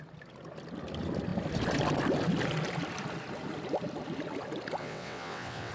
Minnehaha Avenue, Takapuna, Auckland, New Zealand - thorne bay lake outlet
Thorne Bay outflow of Lake Pupuke, lake water flowing into inter-tidal zone